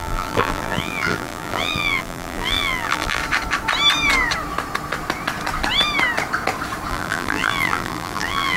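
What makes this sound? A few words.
kitten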